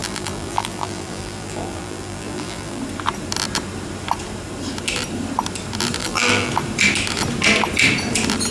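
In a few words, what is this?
clicks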